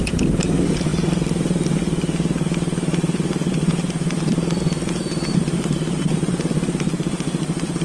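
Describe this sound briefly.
A small engine running steadily in the background, a low, even drone.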